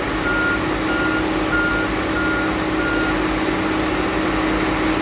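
A backup alarm beeping a single steady tone, about one and a half beeps a second, stopping about three seconds in, over the steady running of a heavy machine's engine.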